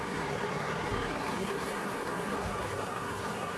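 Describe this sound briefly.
Kubota L2502 tractor's diesel engine running steadily.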